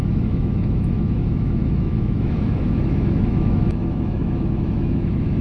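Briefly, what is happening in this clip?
Steady low rumble inside the cabin of a Boeing 777-300ER in flight: the noise of its GE90-115B engines and the air rushing past the fuselage.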